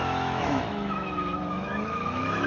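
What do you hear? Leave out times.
Dodge Challenger doing a burnout: the engine revs up and down at high speed while the spinning rear tyres squeal steadily.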